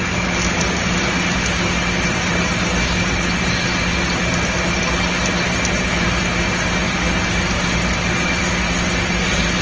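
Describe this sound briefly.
EDM machine running with a steady hum, a constant low tone under an even hiss.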